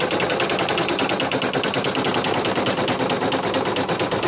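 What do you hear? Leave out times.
Embroidery machine stitching at speed: the needle bar punching thread through fabric in a rapid, even clatter that runs on without a break.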